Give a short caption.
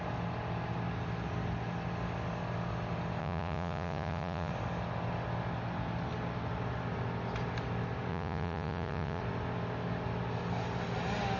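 Mobile crane's diesel engine running steadily while it lifts a tree trunk, an even low hum with a few faint clicks.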